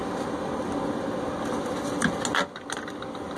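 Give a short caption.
Hands working a washing machine's plastic drain pump loose from its hose: a few sharp plastic clicks and knocks.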